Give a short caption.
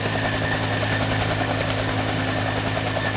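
Firefighting helicopter in flight with a water bucket slung beneath it: rotor blades beating rapidly over a steady engine hum.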